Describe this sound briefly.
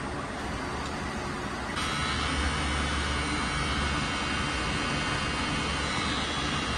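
Cartridge-style rotary tattoo pen running with a steady motor hum while it packs red ink into the skin.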